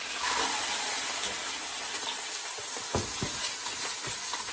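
Skin-on salmon fillets sizzling in hot olive oil in a cast iron skillet, the sizzle swelling about half a second in as another fillet goes in skin side down. A few light knocks in the last two seconds.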